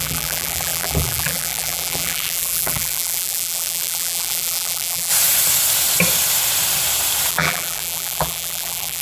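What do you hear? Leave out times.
Slices of smoked picnic ham sizzling steadily in a hot non-stick frying pan, with a fork clicking against the pan a few times as the slices are moved and turned.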